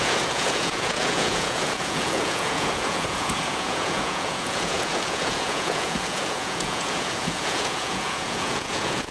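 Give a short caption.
Hurricane wind and heavy rain: a steady rushing noise with no let-up.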